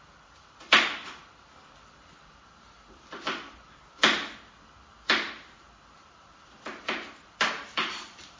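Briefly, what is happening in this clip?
Kitchen knife chopping tomatoes on a wooden cutting board.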